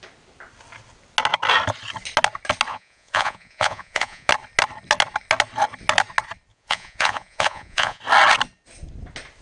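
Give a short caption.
A hockey stick blade tapping a small stickhandling ball back and forth on a hard floor.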